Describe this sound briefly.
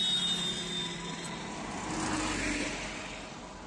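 A motorcycle passing close by on the road.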